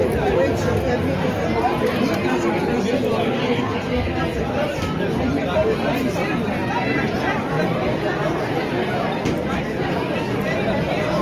Speech > Conversation / Crowd
Dutch walla busy intern small hall
iPhone 6 stereo recording of Dutch crowd.